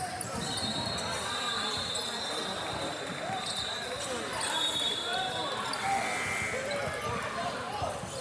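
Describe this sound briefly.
A basketball bouncing on a hardwood gym court during play, under steady chatter from players and spectators, with a few brief high squeaks.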